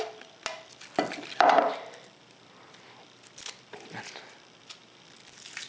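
Handling noise of a GoPro HD Hero in its clear plastic waterproof housing being turned over in the hands: scattered clicks and plastic rubbing, loudest about a second in, then fainter ticks.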